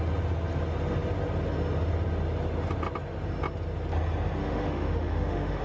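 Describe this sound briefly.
Cessna 208B Grand Caravan's single PT6A turboprop engine and propeller, heard from inside the cabin while the aircraft taxis.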